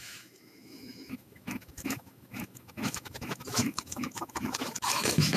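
Leather knife sheath being handled and flexed by hand: soft scattered rustles and creaks, then a short burst of brisk rubbing against the leather a little after four and a half seconds in.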